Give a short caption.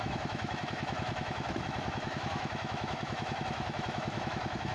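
Engine-driven portable circular sawmill (serkel) running steadily while it rips a kapok (randu) log into planks.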